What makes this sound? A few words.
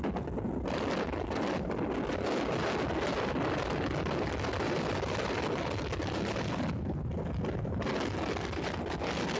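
motorcycle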